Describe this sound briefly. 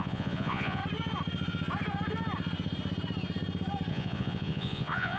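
Motorcycle engine running steadily, with many people shouting and whooping over it.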